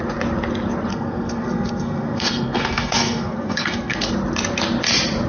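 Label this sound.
slime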